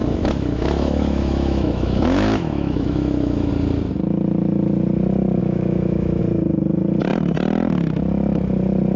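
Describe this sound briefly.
Yamaha Raptor 700R sport quads, with their single-cylinder four-stroke engines, revving up and down with the throttle while riding a trail.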